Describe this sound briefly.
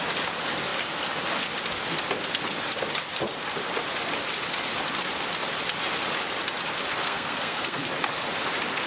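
Heavy rain mixed with hail falling on pavement and gravel during a thunderstorm: a steady, dense hiss dotted with many small ticks of stones striking the ground.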